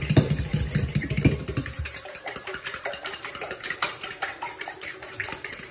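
A fork whisking beaten eggs in a stainless steel mixing bowl: rapid, irregular clinks and scrapes of the tines against the metal. A low rumble underneath stops about two seconds in.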